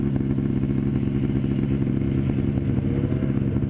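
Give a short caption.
Ski-Doo 600 SDI two-stroke twin snowmobile engine running on the trail, with an aftermarket Dynoport exhaust.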